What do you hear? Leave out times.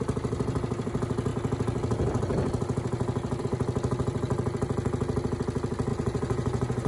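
Lanz Bulldog D7508 orchard tractor's single-cylinder two-stroke hot-bulb engine idling steadily with an even, rapid beat, on its first firing while still unrestored.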